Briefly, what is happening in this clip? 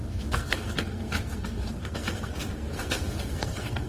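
Pungsan puppy's paws and claws pattering on a hard tiled floor: light, irregular clicks and taps as it walks about, over a steady low room hum.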